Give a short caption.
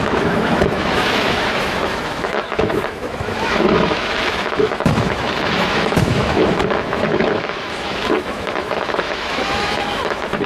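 Display fireworks going off: a steady hiss and crackle of comets and fountains, broken by about a dozen irregular sharp bangs of shells bursting.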